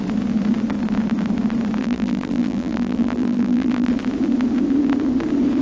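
A low, steady droning hum with sparse, irregular crackling clicks over it.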